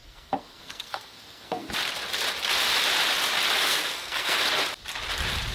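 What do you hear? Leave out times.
A few sharp knocks as the minivan's rear seats are handled.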